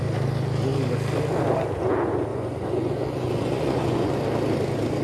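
Motorcycle engine running at a steady speed on a rough dirt track, with road and wind rumble. A brief sharp knock near the end, after which the noise grows louder.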